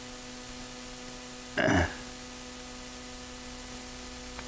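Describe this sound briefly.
Steady electrical mains hum.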